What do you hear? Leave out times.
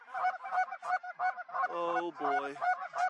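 A huge flock of geese calling overhead: a dense, unbroken chorus of overlapping honks and yelps from hundreds of birds.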